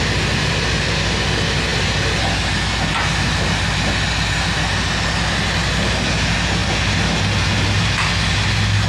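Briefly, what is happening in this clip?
Lampworking bench torch hissing steadily while glass is heated in the flame, with a few sharp clicks scattered through.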